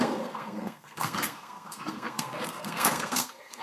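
Homemade BB-8 droid rolling on carpet, its drive robot running inside the fiberglass-and-papier-mâché ball: a quiet mechanical whir with irregular clicks and rattles from the shell.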